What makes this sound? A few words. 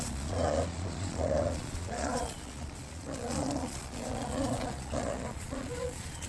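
puppy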